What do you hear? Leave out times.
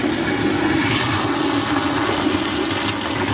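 Water from a garden hose spray gun jetting into a plastic bucket of soapy water, filling it and frothing up the shampoo.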